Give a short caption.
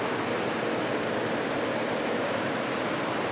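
Steady machinery noise, an even hiss with a faint low hum underneath, unchanging throughout.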